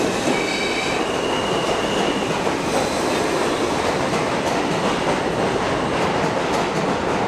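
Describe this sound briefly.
New York City subway D train running out of the station, with a steady loud rumble and the clatter of wheels over rail joints.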